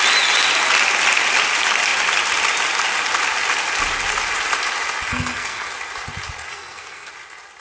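Audience applauding in a large hall, with a high whistle near the start; the applause fades out over the last few seconds.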